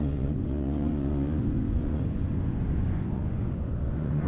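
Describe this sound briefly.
Motocross bike engine heard from on board, revving up and dropping back again and again as the throttle opens and closes through the track's jumps and turns.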